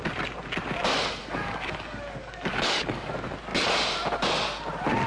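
About five gunshots from muskets, spaced irregularly, with scuffling between them.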